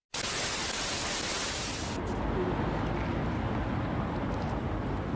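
Hiss of TV static from a glitch transition, broken by a short dropout just after the start. It cuts off suddenly about one and a half seconds in, leaving a quieter background of street noise.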